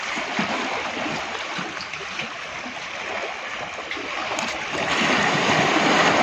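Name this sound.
sea waves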